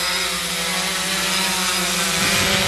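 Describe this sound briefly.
3DR Solo quadcopter's brushless motors and propellers running in flight: a steady buzzing hum that grows slowly louder as the drone comes closer.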